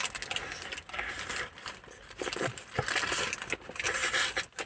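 A person chewing a bite of burger close to the microphone, with the crinkle of its paper wrapper, in irregular bursts of soft crackling.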